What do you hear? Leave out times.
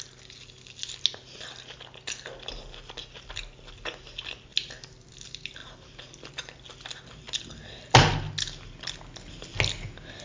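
Close-miked eating: chewing, with frequent small clicks and clinks against a plate.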